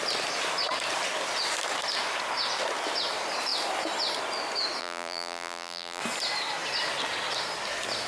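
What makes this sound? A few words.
outdoor ambience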